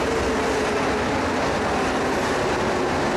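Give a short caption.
Mexico City Metro train pulling into the station alongside the platform: a loud, steady running rumble, with a faint motor whine that falls in pitch as the train slows.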